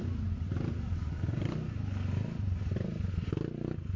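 Motor scooter engine running at low speed close by, a steady low sound with a rapid, even pulse.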